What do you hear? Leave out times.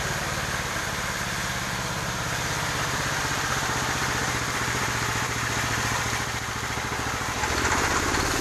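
Portable band sawmill running.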